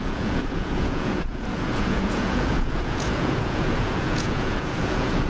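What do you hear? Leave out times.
Steam train passing close below.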